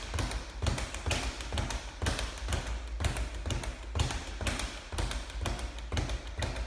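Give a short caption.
Speed bag being punched continuously, rattling against its wall-mounted rebound platform in a fast, steady stream of knocks.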